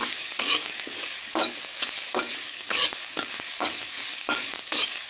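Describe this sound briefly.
Shredded cabbage and carrot sizzling in oil in a kadhai, with a metal spatula scraping and knocking against the pan as it stirs them.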